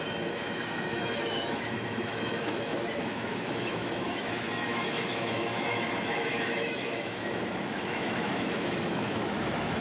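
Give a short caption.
CSX intermodal freight train of double-stacked container well cars passing close by: a loud, steady rumble and clatter of steel wheels on the rails.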